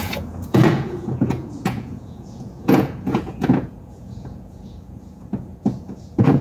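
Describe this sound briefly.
Irregular clinks, clanks and knocks of hand tools and metal parts being handled.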